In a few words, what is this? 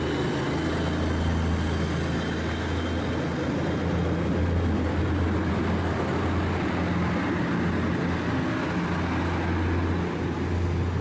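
diesel railcar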